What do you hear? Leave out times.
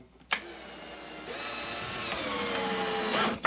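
Cordless drill driving 3-inch drywall screws into wooden 2x4 framing: two short runs.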